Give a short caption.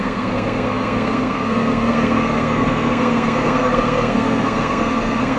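Personal watercraft engine driving a Flyboard.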